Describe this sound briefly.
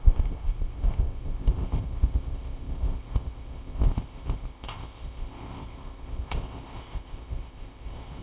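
Wind buffeting the camera microphone together with the rumble and rattle of a mountain bike riding over a bumpy dirt and grass trail, with a few sharp knocks from the bike over bumps.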